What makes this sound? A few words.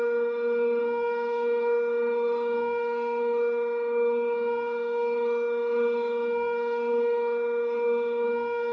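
warning siren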